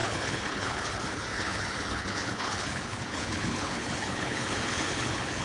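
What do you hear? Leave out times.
Ground fountain fireworks spraying sparks.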